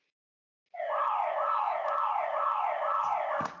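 A loud siren-like wail: a falling sweep repeated about five times, roughly twice a second. It starts about a second in and cuts off suddenly just before the end, followed by a couple of clicks.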